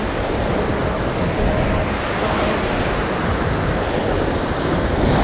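Wind buffeting the microphone, with a steady wash of ocean surf behind it.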